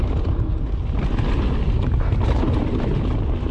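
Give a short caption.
Santa Cruz mountain bike riding fast down a dirt singletrack. Wind buffets the microphone over the rumble of tyres on dirt, with frequent knocks and rattles as the bike goes over bumps.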